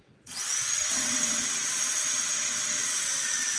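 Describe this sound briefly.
Electric magnetic drill press boring a hole through a steel I-beam with an annular cutter: the motor spins up with a steady high whine that sags slightly in pitch as the cutter bites.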